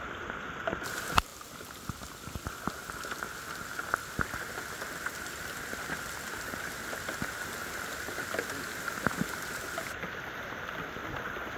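Rain falling on mangrove foliage and mud: a steady patter with scattered louder drops. One sharp click about one and a half seconds in.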